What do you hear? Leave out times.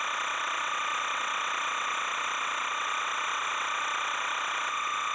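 Steady, unchanging hiss and hum.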